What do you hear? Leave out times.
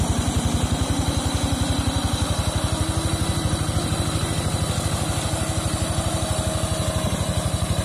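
Engine of a walk-behind two-wheel tractor with a slasher mower attachment, running steadily as the machine cuts through undergrowth, its pitch wavering slightly.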